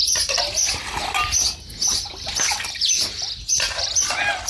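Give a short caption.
Birds chirping over and over in short, high, evenly spaced calls.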